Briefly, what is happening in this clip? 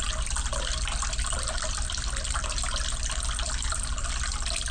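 Tabletop water fountain running: water trickling steadily from one poly-resin vase into the next and splashing into the basin below.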